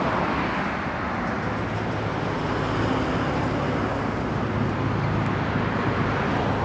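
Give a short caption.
Diesel tractor engines running in a slow-moving convoy, with road traffic noise.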